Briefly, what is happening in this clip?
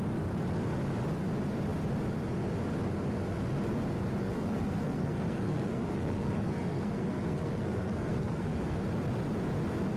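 Steady drone of a Boeing 787-9's cabin at cruise: jet engine and airflow noise heard from a passenger seat.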